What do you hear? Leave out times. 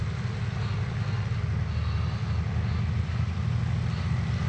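Radial engine of an A6M2 Zero running at a steady low idle while the fighter taxis, an even low rumble that does not rise or fall.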